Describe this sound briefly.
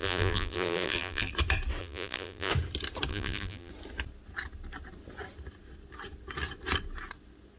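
Steel parts of a magnetic drill being handled and set down on a workbench during disassembly: scattered metal clinks and knocks.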